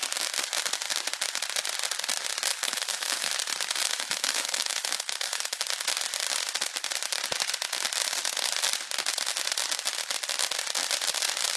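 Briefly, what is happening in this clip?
Ground fountain firework spraying sparks.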